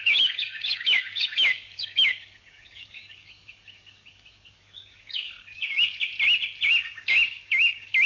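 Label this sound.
bird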